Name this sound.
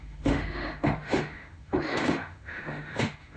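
breathing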